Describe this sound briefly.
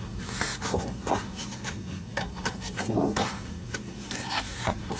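Sheets of scrapbooking paper in a paper pad being turned over and smoothed down by hand.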